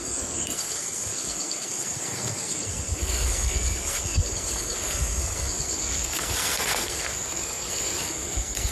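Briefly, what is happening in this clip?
Insects calling outdoors.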